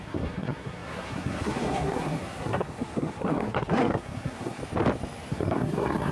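Semi tractor's Cummins ISX 14.9-litre six-cylinder turbo diesel running as the truck drives away, with heavy wind buffeting on the microphone. A faint high whistle runs through the second half, and there is one louder burst of noise about halfway.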